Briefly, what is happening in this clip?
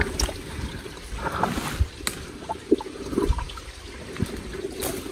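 Footsteps crunching through dry leaf litter and twigs, with plants brushing against the walker while climbing a steep forest slope.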